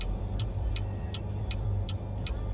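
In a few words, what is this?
car indicator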